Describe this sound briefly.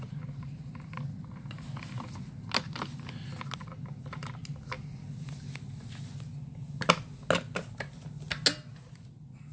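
Scattered clicks and knocks of a plastic upright vacuum's parts being handled.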